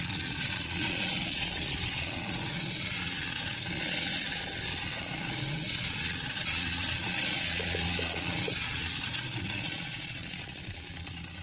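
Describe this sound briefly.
Bachmann N scale Brill trolley running on its track: the small electric motor and worm drive whir steadily, together with its wheels rolling on the rails.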